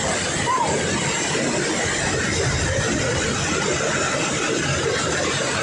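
Waterfall streams spilling into a rock pool: a steady rushing, splashing water noise, with one brief high chirp under a second in.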